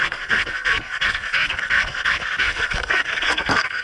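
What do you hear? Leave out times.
Dog panting rapidly and steadily right at the microphone, the camera strapped to its own muzzle, with a few scattered knocks.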